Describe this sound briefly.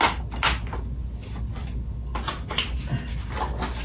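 Plastic Blu-ray disc case being handled.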